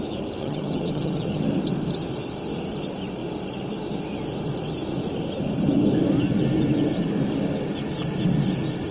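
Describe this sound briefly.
Open-field ambience.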